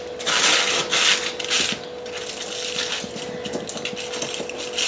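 Aluminium foil crinkling in several short bursts as it is folded over and pressed down on a meatloaf in a loaf tin.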